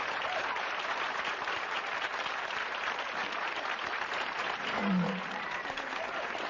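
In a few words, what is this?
applause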